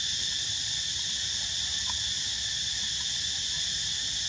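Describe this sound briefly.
Steady, loud insect chorus: a shrill drone held at several pitches at once, without a break.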